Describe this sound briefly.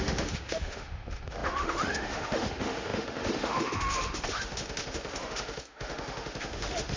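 Rapid automatic gunfire: long strings of shots in quick succession, broken by a few brief pauses.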